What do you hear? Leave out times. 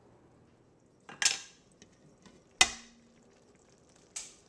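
Metal spoon stirring a thick, steaming pot of soup, with scraping and knocking against the pot over a faint simmering hiss.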